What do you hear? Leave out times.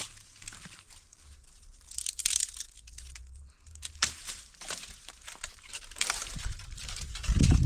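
Dry leaves and twigs crackling and snapping irregularly as tree branches are gripped, pulled and climbed through.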